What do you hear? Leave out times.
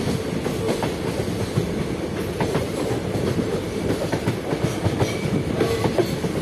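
A train running on the rails: a steady rumble of wheels with clickety-clack over the rail joints.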